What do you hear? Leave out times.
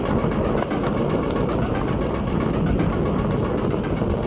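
Onewheel GT electric board rolling fast over a dry dirt trail: a steady, noisy rumble of the tyre on the ground.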